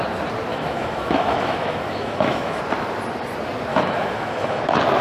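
Padel rally: the ball pops off the players' padel rackets and bounces on the court, about one sharp hit a second, the loudest near the end.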